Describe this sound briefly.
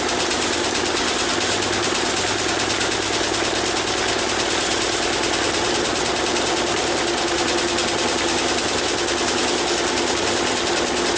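Steady kitchen hum and hiss around pots simmering on the hob burners.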